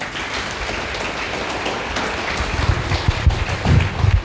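Audience applauding, a steady patter of clapping with a few low thumps about three seconds in.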